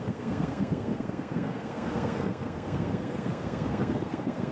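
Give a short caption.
Boeing 737-800 jet climbing out after takeoff on its two CFM56-7B turbofan engines, passing overhead.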